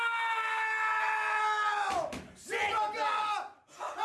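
A person screaming loudly at a high pitch: one long held scream that slides down in pitch after about two seconds, then a shorter second yell.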